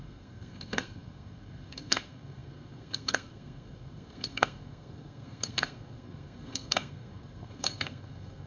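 Thumb-lever pump oil can being pumped about once a second, each stroke a pair of light clicks, nine strokes in all, squirting air tool oil into an impact wrench's oil-bath hammer housing.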